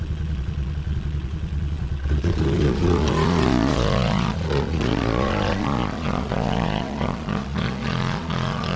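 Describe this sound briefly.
Can-Am Renegade 800 quad's V-twin engine idling with an even beat.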